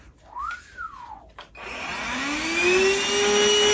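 A short rising-and-falling whistle, then about two seconds in the Grundig VCH 9631 18 V cordless handheld vacuum is switched on. Its motor spins up in a rising whine and settles into a steady run.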